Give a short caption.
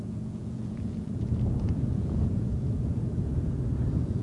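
Diesel engines of GE ES44DC freight locomotives approaching: a steady low engine drone that grows louder as the train nears.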